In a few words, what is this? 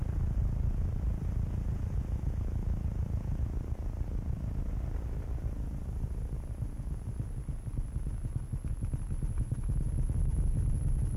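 drone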